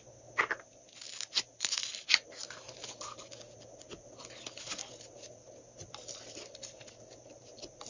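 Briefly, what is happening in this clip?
Hands squeezing a soft plastic bottle of glitter slime, the plastic crackling and the slime squelching out into a tray of slime.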